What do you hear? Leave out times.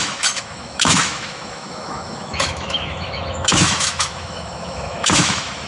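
Pneumatic nail gun firing nails into wooden 2x4 framing.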